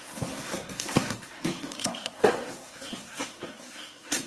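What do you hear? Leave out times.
A cardboard carton being handled, its flaps folded and knocked down.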